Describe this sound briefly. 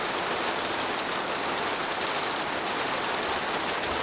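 A hailstorm beating on a canal boat's roof, heard from inside the cabin as a really noisy, dense, steady din of hail and rain.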